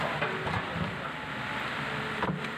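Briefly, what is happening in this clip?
Steady rain hiss over the low hum of a hydraulic excavator's diesel engine running, with a few short knocks.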